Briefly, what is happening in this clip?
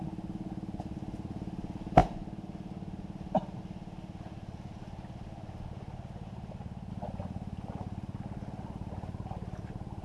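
A small engine running steadily at an even speed.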